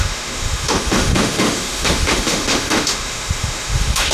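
Rubber mallet tapping a truck's grille to seat it: a quick run of about ten sharp taps, about four a second, then a few more knocks near the end.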